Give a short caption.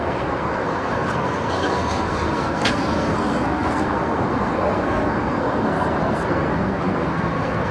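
Steady rumble of traffic on the highway bridge overhead.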